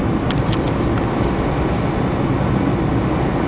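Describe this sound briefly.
Steady road and engine noise inside a moving car's cabin: tyres running on asphalt over a low engine hum, with a few faint ticks.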